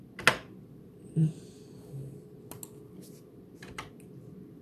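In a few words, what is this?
keyboard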